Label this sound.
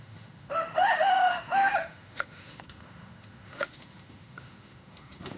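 rooster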